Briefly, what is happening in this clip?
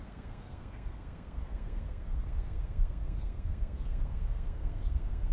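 Steady wash of wind and sea noise with a low rumble, and light rustling as a nylon fishing net is handled.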